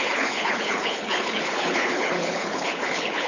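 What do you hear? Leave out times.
Audience applause.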